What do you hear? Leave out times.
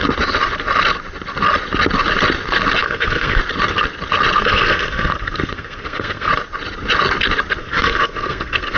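Mountain bike clattering and rattling over a rocky trail: tyres crunching on loose stones, with irregular knocks and metallic jangling from the bike as it is shaken over the rocks.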